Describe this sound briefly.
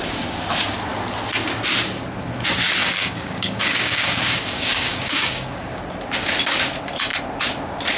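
Clear plastic trash bags crinkling and crackling as a reacher-grabber tool pokes and pulls through them, in irregular sharp snaps.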